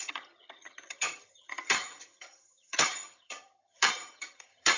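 Steel parts of a Suzuki Escudo steering column knocking and clicking as the steering shaft is pressed and slid through its Teflon bushing by hand: a sharp metallic clack about once a second with lighter clicks between.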